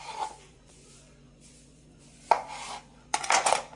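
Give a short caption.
Knife cutting button mushrooms on a cutting board.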